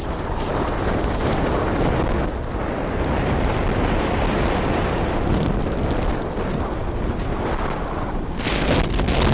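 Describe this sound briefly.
Wind buffeting the microphone of a skier's camera during a fast powder descent.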